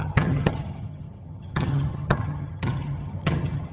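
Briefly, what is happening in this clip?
A basketball bouncing on a hard gymnasium floor, about nine bounces at uneven spacing, each with an echoing tail.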